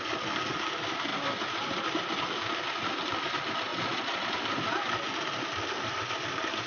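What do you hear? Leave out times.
Steady rush of a stream of water pouring into the water of a well, even and unbroken, with a thin steady high tone running through it.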